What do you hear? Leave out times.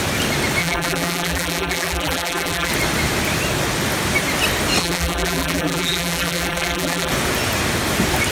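Steady rain falling on a wet timber deck, an even hiss throughout, with faint short high chirps now and then from birds in the trees.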